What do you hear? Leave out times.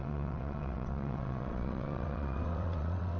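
Porsche 911 SC's freshly overhauled 3.0-litre air-cooled flat-six with K-Jetronic injection, heard from inside the cabin, pulling under load on track.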